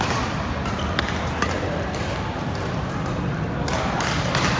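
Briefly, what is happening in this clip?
Badminton rally.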